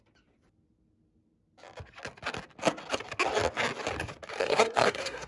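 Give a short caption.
A long latex balloon handled, rubbed and squeezed by hand.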